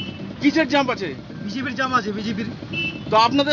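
Men talking in Bengali inside an ambulance's cab, over a steady low rumble from the vehicle.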